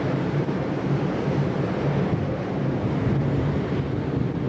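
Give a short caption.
Steady low rumble of the car ferry MV Bretagne's engines, with a constant hum, mixed with wind blowing across the camcorder microphone on the open deck.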